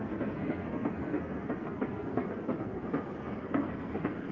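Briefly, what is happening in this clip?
Steam locomotive on the move, its running noise broken by many sharp clicks and clanks of wheels over rail joints.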